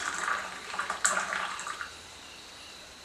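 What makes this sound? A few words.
liquid pouring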